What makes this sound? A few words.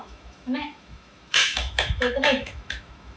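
voice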